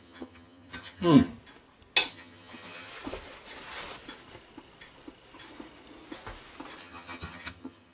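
Metal spoon and fork clinking against ceramic plates and a bowl as gravy is spooned over rice: a few sharp clinks, the loudest a little under 2 s in, with soft scraping in between and lighter taps near the end.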